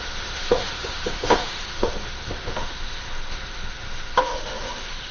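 Browned beef being scraped out of a hot frying pan into a slow cooker: a run of short knocks and scrapes of a utensil against the pan over the steady sizzle of hot oil, with one ringing clink about four seconds in.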